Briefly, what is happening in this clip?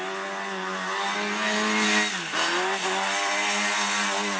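Car engine being driven hard, revving up and falling back again and again, its pitch rising and dropping with each throttle and gear change.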